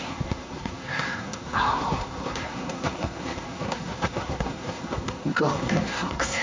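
A woman's quiet voice murmuring and whispering, with light clicks and rustles as fur hats and pelts are handled.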